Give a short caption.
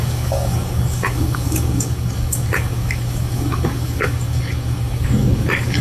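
A cat crunching dry kibble from a plastic tray.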